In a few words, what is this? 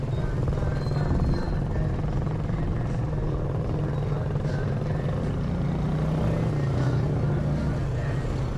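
motorcycle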